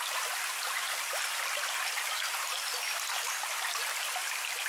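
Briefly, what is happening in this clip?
Steady running water: an even hiss flecked with many tiny ticks, with no low rumble.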